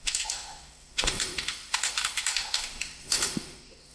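Typing on a computer keyboard: a couple of keystrokes, then a quick run of about a dozen keystrokes over two seconds, with one louder key stroke near the end.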